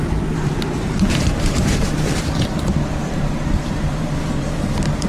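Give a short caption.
Steady hum of an electric box fan running.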